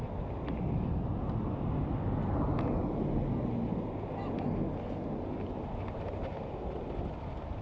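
Steady wind buffeting the microphone with low rumble from riding an electric kick scooter alongside road traffic.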